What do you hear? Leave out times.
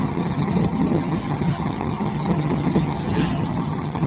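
Heavy truck diesel engine running steadily at idle, from a Volvo FM12 prime mover.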